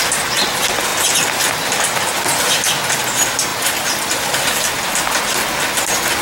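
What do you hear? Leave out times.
Steady rain falling, with many separate drops pattering close by over a constant hiss.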